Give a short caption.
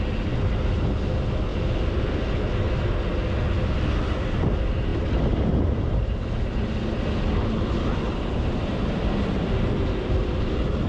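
Motorcycle engine running under way, heard from the bike, with road and wind noise over it; the engine note slides down and back up a few times as the rider eases off and on the throttle.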